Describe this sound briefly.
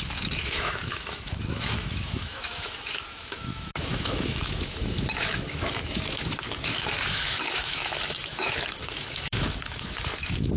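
Crabs in their shells being stir-fried in a steel wok: a metal spatula scrapes the pan and the shells clatter over a steady sizzle, with many short clicks throughout.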